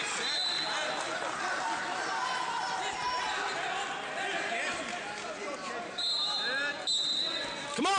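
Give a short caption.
Echoing gym-hall crowd chatter and voices, with several short shrill referee whistle blasts.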